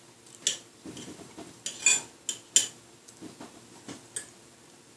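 Metal forks clinking and scraping on breakfast plates while eating: a handful of sharp, ringing clinks, the loudest about two and three seconds in.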